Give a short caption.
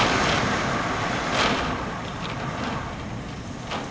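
Thunderstorm front arriving: gusty storm wind and heavy rain, a rushing noise that swells and eases with the gusts.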